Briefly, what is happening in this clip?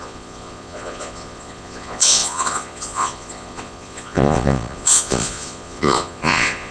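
A man drinking water from a glass with faint swallows.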